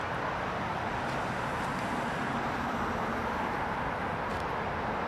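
Steady road traffic noise, an even continuous hum with no single vehicle standing out.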